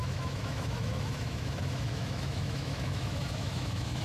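Old motorcycle engine running steadily, a continuous low engine note with no revving or change.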